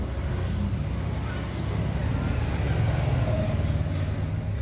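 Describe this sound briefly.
A steady low rumble, louder than the surroundings.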